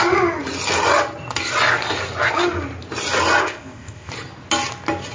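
Steel spoon scraping around a metal kadhai while stirring thick masala gravy: a rasping scrape in repeated strokes, about one a second.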